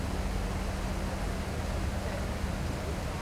Piazza San Pietro - The evening at Piazza San Pietro
A nearby fountain and bells of San Pietro at Piazza San Pietro during a warm summertime evening.
Province of Rome, Vatican City, 2 July 2009